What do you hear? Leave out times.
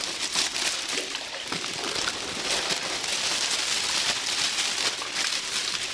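Water running and churning in a stainless steel washing tub as peeled onions are rinsed by hand, a steady hiss with many small splashes.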